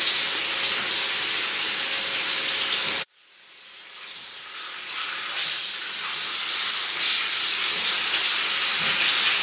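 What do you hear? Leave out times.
Hot oil sizzling steadily as food deep-fries.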